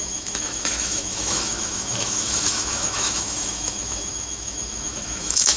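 Cardstock panels of a handmade waterfall photo folio being flipped through by hand, with soft paper rustling and a sharp snap of card near the end.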